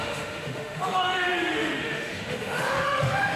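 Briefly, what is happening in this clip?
Balls bouncing repeatedly on a gym floor as players dribble while running, amid a group of young people shouting and talking over each other, all echoing in a large sports hall.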